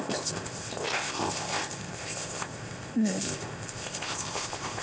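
Costume jewelry pieces clicking and clinking together as they are picked up and handled, with a short low hum of a woman's voice about three seconds in.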